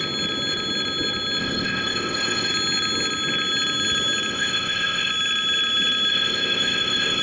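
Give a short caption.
Level-crossing warning bell ringing without a break, over the low rolling noise of a slow freight train's container wagons passing over the crossing.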